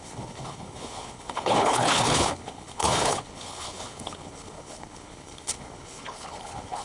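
Two bursts of scraping noise, the first about two seconds in and lasting most of a second, the second shorter a moment later, as the small boat is hauled in by its rope and its hull scrapes.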